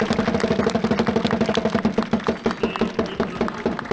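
Supporters' drums beaten in a fast, even roll under a crowd of fans holding a long sung note together, which fades near the end.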